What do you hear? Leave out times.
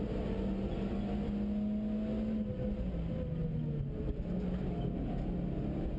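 Stage 1 Suzuki Swift's engine heard from inside the cabin, driven hard at high revs.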